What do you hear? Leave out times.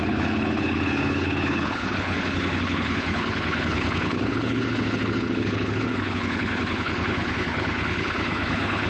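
Triumph Scrambler 1200 XC's 1200 cc parallel-twin engine running on the move, revving up and easing off through several gear changes.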